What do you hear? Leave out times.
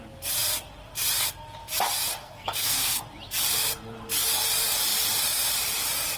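Aerosol spray-paint can hissing in short repeated bursts.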